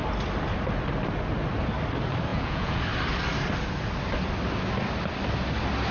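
Busy city street traffic: a steady rumble of vehicles, with a bus passing close by near the end. Scattered faint pops from distant aerial fireworks come through the traffic noise.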